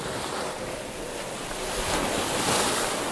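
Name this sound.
rain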